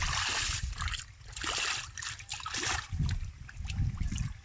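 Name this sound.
water splashing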